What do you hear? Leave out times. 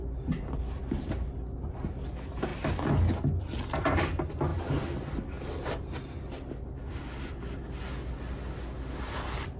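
Handling noises of a laptop box and its packaging: scattered knocks and clatters.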